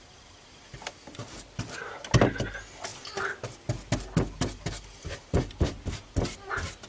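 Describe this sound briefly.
A brush dabbing and pressing fibreglass resin into a glass-fibre mat patch over a hole in a car's steel floor pan.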